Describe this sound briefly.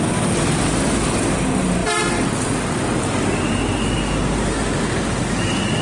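Steady rumble of road traffic, with vehicle horns tooting several times.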